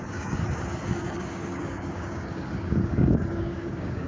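Wind buffeting the microphone at an open waterfront, with a steady low drone underneath and a stronger gust about three seconds in.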